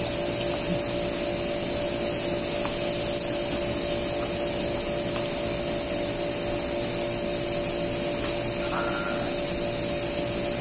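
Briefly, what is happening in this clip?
Steady mechanical hum with two constant tones and a faint high hiss, like a motor or fan running.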